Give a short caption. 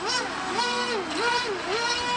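Small RC jet boat's electric motor whining at a steady high pitch, the pitch dipping and coming back up again and again as the throttle is eased off and opened, over the rush of creek rapids.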